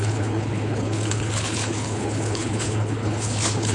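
A few soft crinkles from a clear plastic packaging bag as a small hot water bottle is handled and pulled out of it, over a steady low hum.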